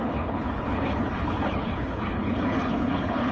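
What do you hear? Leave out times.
ATR 72-600 turboprop on final approach, its two Pratt & Whitney PW127F engines and propellers making a steady low drone.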